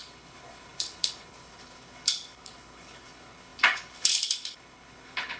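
Hand crimping tool crimping insulated spade terminals onto stranded cord wires: a series of sharp metallic clicks and snaps, with a quick run of several clicks about four seconds in.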